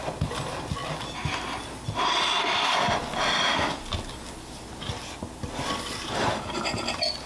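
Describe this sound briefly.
Kitchen utensils scraping and clicking: a spatula scraping buttercream around a glass mixing bowl and a knife cutting cake against a plate.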